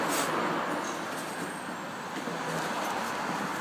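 Glue being spread across an MDF panel with a plastic filler spreader: a soft, steady scraping.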